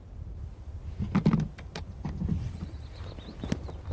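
Front door being handled: a quick cluster of sharp clicks and knocks from the handle and latch about one and a half seconds in, followed by a few lighter knocks.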